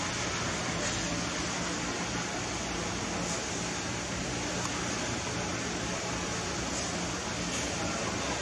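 Steady background noise with a low hum running under it, even and unbroken; no separate knife strokes stand out.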